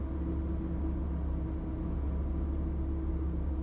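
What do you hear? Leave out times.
A vehicle driving over snow.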